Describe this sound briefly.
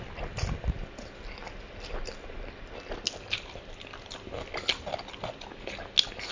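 Close-miked eating sounds: spaghetti being chewed, with irregular sharp clicks and scrapes of a metal fork against the plate as the pasta is twirled.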